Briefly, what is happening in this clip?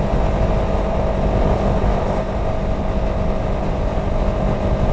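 2020 Yamaha MT-03's 321 cc parallel-twin engine running at steady road speed, with wind rush on the microphone.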